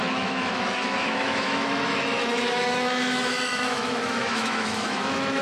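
Several four-cylinder Super 4 dirt-track race cars running around the oval, their engine notes overlapping and rising and falling in pitch as they pass.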